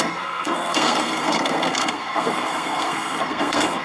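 VCR tape transport whirring faintly, with scattered small mechanical clicks and one louder click near the end.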